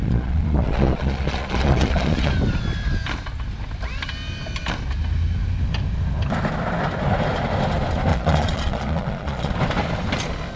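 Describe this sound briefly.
Ford F-250 pickup with a Fisher blade plowing deep snow.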